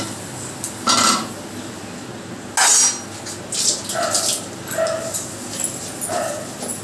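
Metal kitchen dishes and utensils clattering, with two sharp clatters about one and three seconds in, the second the louder. Several faint short sounds follow.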